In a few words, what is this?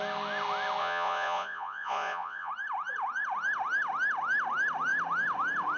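fire truck siren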